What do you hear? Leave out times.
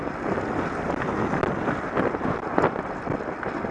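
Wind buffeting the microphone and steady road rumble from a camera riding low on a moving cycle in traffic, with frequent small knocks from bumps in the road surface.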